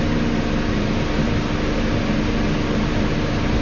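Refrigeration fans of a sub-zero climate test chamber blowing steadily: an even rushing noise with a steady hum under it.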